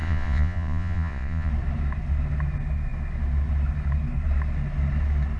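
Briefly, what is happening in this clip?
Wind rushing over the camera microphone in paraglider flight: a steady low rumble of airflow.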